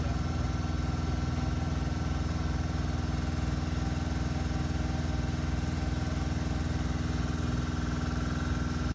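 A motor running steadily at a constant speed, like an engine idling, that stops abruptly about nine seconds in.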